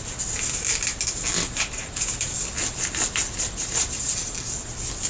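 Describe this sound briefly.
Scattered soft clicks and rustles of hands handling the parts of a disassembled LCD TV, over a faint steady high hiss.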